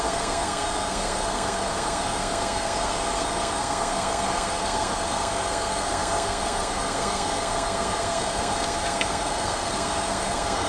대한민국 서울특별시 서초구 방배4동 87-77 - A/C outdoor unit, Cicada
A/C outdoor unit, Cicada
에어컨 실외기, 매미